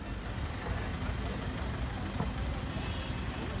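A passenger van's engine idling steadily at the curb, a low continuous rumble, with faint voices of people around it.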